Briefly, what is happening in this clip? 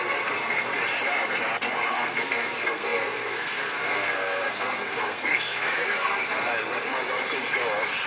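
Voices heard over a Galaxy CB radio's speaker, steady static with far-off stations talking through it, too unclear to make out.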